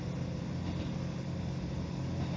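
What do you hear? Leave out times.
Steady engine and running noise of a KiHa 75 diesel railcar under way, heard inside the passenger cabin.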